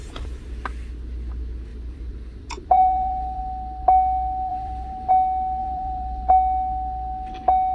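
A few clicks, then the 2015 GMC Sierra's warning chime sounding five times about a second apart, each strike one bell-like tone that fades away, with the ignition switched to key on and the engine off.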